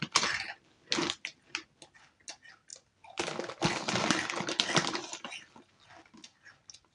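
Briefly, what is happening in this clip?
Crunching and chewing of crisp Japanese rice crackers close to the microphone, in irregular spells of crackling crunches with short pauses between.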